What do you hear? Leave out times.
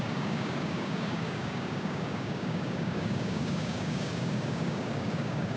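Ocean surf.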